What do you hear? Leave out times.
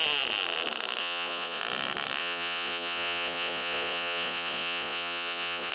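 Cox Babe Bee 0.8 cc (.049) two-stroke glow engine being hand-started with its glow plug clip on: a few short sharp clicks.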